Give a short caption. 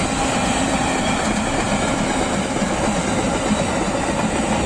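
Freight train wagons rolling past close by: a loud, steady rumble and clatter of steel wheels on the rails.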